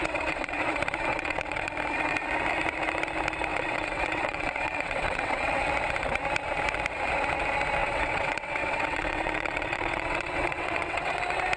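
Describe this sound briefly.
HPI Savage radio-controlled monster truck's motor running continuously as it drives over grass, its pitch rising and falling with the throttle, heard from a camera mounted on the truck itself.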